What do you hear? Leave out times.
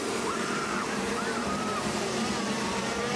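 Several gasoline chainsaws running and revving at once, their engine pitch rising and falling, with a crowd's voices mixed in.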